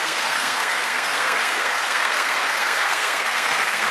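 Table tennis spectators applauding after a rally: dense, steady clapping with no let-up.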